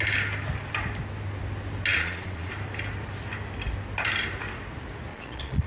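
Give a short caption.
Small snack pieces and monkeys' fingers tapping and scraping on a ceramic plate: about six short separate clicks.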